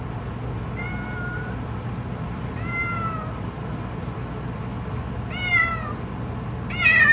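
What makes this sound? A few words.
kitten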